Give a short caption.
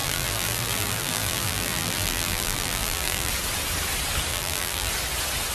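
Steady rain with rolling thunder.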